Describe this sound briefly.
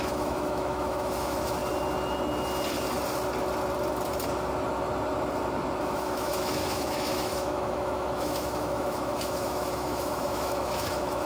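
Menzi Muck spider excavator running steadily at constant engine speed, driving a flail mower head that chops and shreds vegetation in irregular rasping hits.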